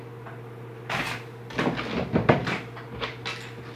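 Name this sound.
fan parts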